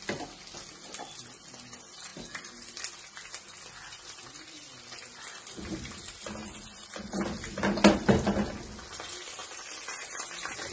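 Semolina-coated fish pieces shallow-frying in oil in a pan, a steady sizzle with small spattering crackles. From about six seconds in, louder knocks and rustling as the pan is gripped by its handle, with the loudest knock about eight seconds in.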